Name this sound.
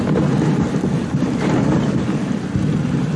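dog sled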